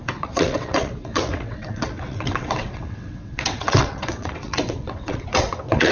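Irregular light clicks and taps of makeup products being handled, small cases and tubes knocking against each other, with a few sharper knocks among them.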